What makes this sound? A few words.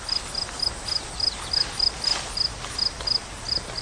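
insect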